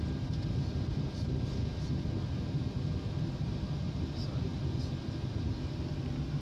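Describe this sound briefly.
Steady jet-engine and airflow noise heard from inside a Boeing 737 airliner, with a constant low hum underneath.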